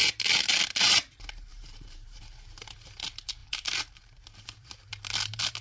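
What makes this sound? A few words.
velcro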